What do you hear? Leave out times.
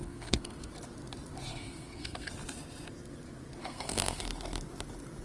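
Bees in a hive humming low and steady.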